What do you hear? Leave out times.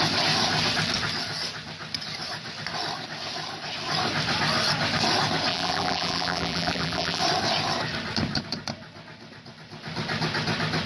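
Onions and saag paste sizzling in hot oil in a large kadhai.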